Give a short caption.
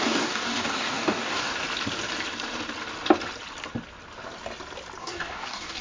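Colostrum being poured from a plastic jug through a funnel into plastic 2-litre milk bottles.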